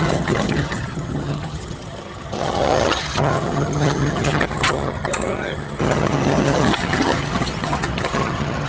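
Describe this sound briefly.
Skateboard wheels rolling on concrete and wooden ramps, with sharp clacks of the board popping and landing, over several short runs.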